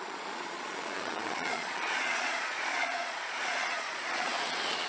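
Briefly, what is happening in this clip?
A train passing along the track.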